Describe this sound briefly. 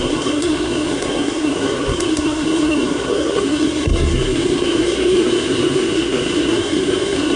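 Steady machine hum in a small workshop.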